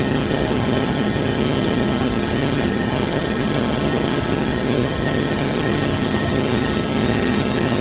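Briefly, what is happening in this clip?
Steady cabin noise of a Boeing 737-800 in flight: the even drone of its CFM56-7B turbofan engines, with several steady humming tones over the rush of air, heard inside the cabin.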